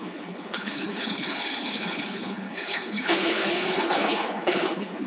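Steel round tube (3 mm carbon steel) being handled on a metal machine bed: a sustained metallic scrape starting about half a second in, then several loud metal clanks and knocks.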